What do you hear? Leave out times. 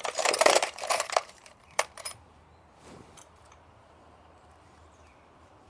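Small loose metal parts clinking: a few single clinks and taps.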